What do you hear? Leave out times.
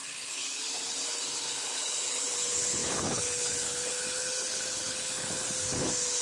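Power drill spinning a rotary brush on a fiberglass rod inside a metal dryer vent pipe, its motor whining steadily as the brush scrubs the pipe.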